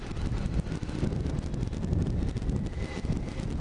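Wind buffeting the camera's microphone on a moving Kawasaki GTR1400 motorcycle, over the low, steady running noise of its inline-four engine and tyres.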